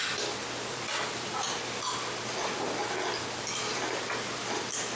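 A Pringles potato crisp crunching as it is bitten and chewed: a sharp crunch about half a second in, then a few more, softer crunches that thin out.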